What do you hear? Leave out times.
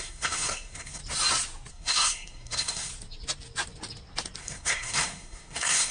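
Dry leaves and twigs being raked across a concrete pavement: repeated scraping, rustling strokes.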